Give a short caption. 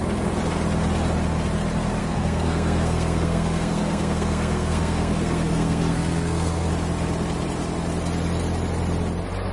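Wheat thresher running steadily while being fed straw: a continuous low engine hum with the rushing noise of the blower and straw passing through the machine.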